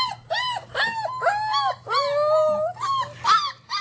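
27-day-old German Shepherd puppies whining: a quick run of short, high, arching whimpers, about three a second, with one longer drawn-out whine a little after two seconds in. The pups are whining to be let out of their whelping box.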